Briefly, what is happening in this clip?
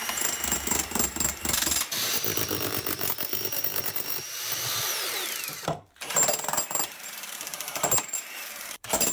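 Corded Makita electric demolition hammer chiselling into brick and mortar, a fast continuous hammering.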